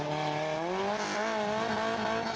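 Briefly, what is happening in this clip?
Modified Maruti Gypsy 4x4's engine revving hard under load as it climbs a muddy rut.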